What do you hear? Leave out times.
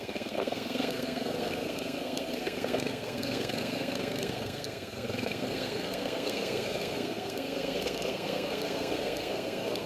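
KTM enduro dirt bike engine running at low revs on a downhill trail, heard from the rider's helmet.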